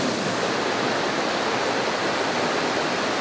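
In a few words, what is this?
floodwater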